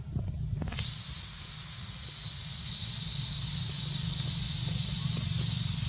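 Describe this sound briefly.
Insect chorus, likely cicadas: a loud, steady, high-pitched buzzing drone.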